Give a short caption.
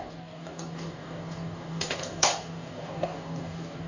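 Sour cherries being pitted with a plastic drinking straw over a bowl.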